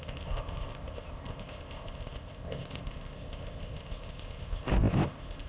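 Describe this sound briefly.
Vehicle road noise as picked up by a dash cam: a steady low rumble with light rattling clicks.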